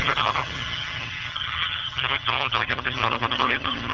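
A man's voice heard in a recorded telephone call, thin and narrow as through a phone line.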